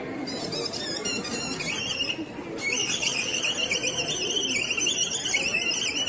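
Shrill, warbling whistle: a broken, fluttering stretch in the first half, then one long trilled blast through the second half, over the murmur of a crowd.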